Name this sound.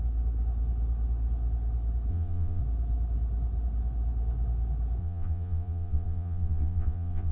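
boat engine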